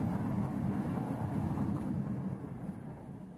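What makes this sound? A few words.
steam train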